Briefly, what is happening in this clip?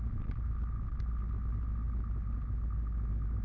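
Steady wind noise over the microphone of a camera mounted on a moving motorbike, with the bike's engine running at an even pace underneath.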